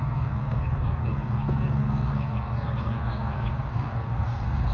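Small birds chirping, with a quick trill near the end, over a steady low rumble and a high hiss.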